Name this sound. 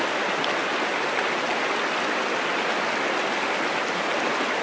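water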